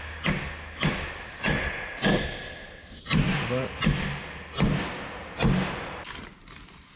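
Hammer blows driving a pin into a plough's cast pivot housing: about nine heavy strikes, a little under two a second with a short pause midway, each with a brief metallic ring. The hammering stops about five and a half seconds in.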